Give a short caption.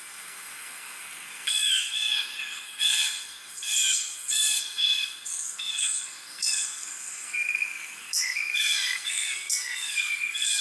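Several wild birds chirping and calling over one another in quick, overlapping phrases.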